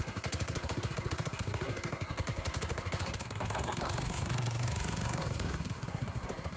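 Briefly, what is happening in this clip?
Go-kart's small gas engine running close by, revving up and down as the kart pulls away.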